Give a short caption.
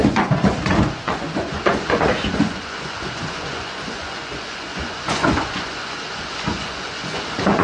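Goats feeding from a plastic bucket, their muzzles and horns knocking and rattling it and the pellets in clusters of clatters, over a steady hiss of rain.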